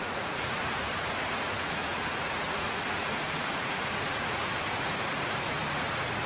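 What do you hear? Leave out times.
Heavy rain pouring down steadily on wet grass and muddy ground, a dense even hiss, with a stream of runoff water falling into the grass.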